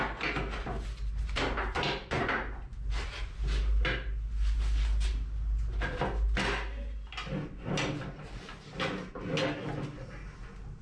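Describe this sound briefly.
Steel locomotive parts knocking and clunking as they are handled and set into a steel chassis frame, an irregular string of knocks and scrapes over a steady low hum.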